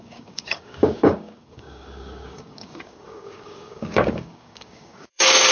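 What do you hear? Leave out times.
A few knocks and clicks as a steel road wheel is offered up and fitted onto the hub.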